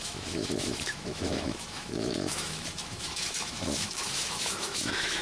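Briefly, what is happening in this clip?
Chow Chow puppy snuffling with its nose down in the gravel.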